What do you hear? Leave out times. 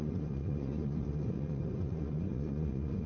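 Airbus A319-100 jet engines running at takeoff thrust, heard from inside the cabin as a loud, steady low rush during the takeoff run.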